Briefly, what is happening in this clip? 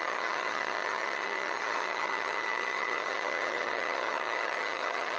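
Vehicle driving through a road tunnel: steady road and running noise, with a constant whine held at the same pitch throughout.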